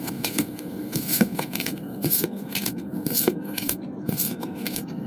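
Flesh and Blood trading cards being flicked and slid one at a time off a hand-held stack: an irregular run of short, sharp card snaps, about two a second.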